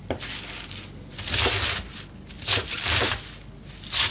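Kitchen knife chopping cabbage leaves into large pieces on a plastic cutting board: a series of crisp, crunching cuts at an uneven pace.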